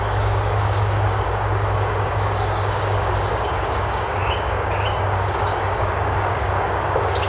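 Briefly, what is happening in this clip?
Small songbirds singing and calling: many short, high chirps, most sliding downward, scattered throughout.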